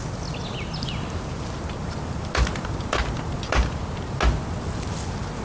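Four sharp chops into wood, about two-thirds of a second apart, as the butt ends of a wire-bound birch-twig besom are trimmed with a blade.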